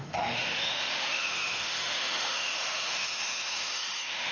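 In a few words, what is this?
miter saw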